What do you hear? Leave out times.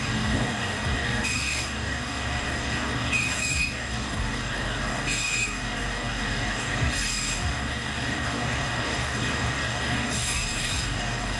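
Meat bandsaw running with a steady hum.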